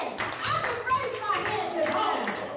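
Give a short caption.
Hand claps mixed with loud, excited speech, the claps coming irregularly through the talk.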